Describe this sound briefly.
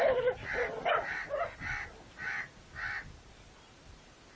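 Harsh animal calls.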